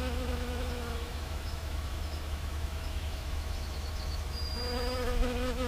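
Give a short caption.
Honeybee buzzing in flight around mustard flowers.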